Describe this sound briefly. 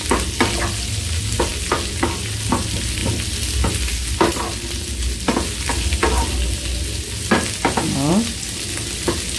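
Carne de sertão (salted dried beef) and sliced onions sizzling steadily in a frying pan while a spatula stirs them, scraping and tapping against the pan many times in irregular clicks.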